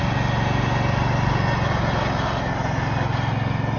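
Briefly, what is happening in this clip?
A 1969 Ford 140 garden tractor's engine running steadily with its mower deck spinning, mulching dry leaves. The sound swells and fades a little several times as the tractor drives away and turns.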